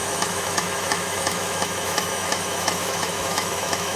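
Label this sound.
machine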